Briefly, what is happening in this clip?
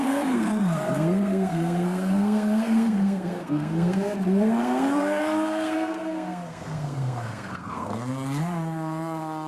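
Rally car engine revved hard.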